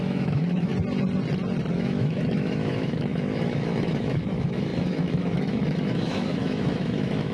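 Four-stroke 200 cc underbone drag bike engine being revved at the start line ahead of a launch, the revs rising and falling again and again and dipping near the end.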